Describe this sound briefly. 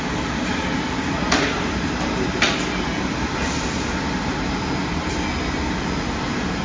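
Steady machine noise of a running UV curtain coating line and its conveyor.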